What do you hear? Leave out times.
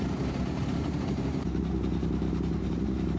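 Several BMW 3 Series touring race cars running hard on a circuit, their engines at high revs. Later their notes rise and fall as the cars pass and change gear.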